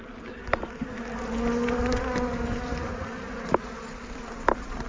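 Honeybees buzzing around an opened hive, a steady hum that swells louder for a second or two about one and a half seconds in, as bees pass close. Three short sharp clicks cut through the buzz.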